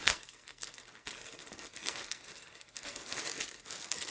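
Clear plastic wrapping crinkling as it is handled, with a sharp crackle about a third of half a second in and irregular bursts of crinkling after.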